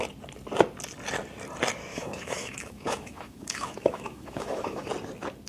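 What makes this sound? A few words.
chewing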